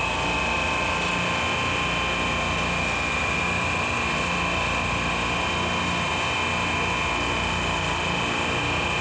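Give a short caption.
Supermarket refrigeration rack's reciprocating compressors running, a steady loud mechanical drone with a constant high whine over it.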